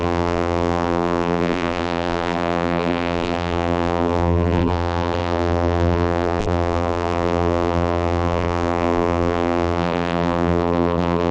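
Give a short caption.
Ocean surf breaking and washing in the shallows, with wind rumbling on the microphone.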